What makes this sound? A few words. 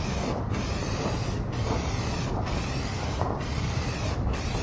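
spray paint can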